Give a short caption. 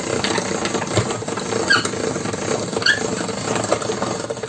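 Pasta-rolling machine running as a sheet of dough is fed through its rollers: a steady hum with several short rising squeaks.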